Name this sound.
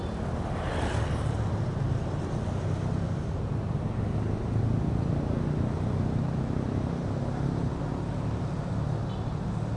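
motorbike traffic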